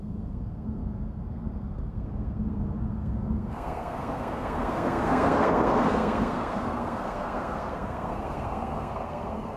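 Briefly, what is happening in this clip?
All-electric Mercedes CLA driving on a road: tyre and wind noise with no engine note.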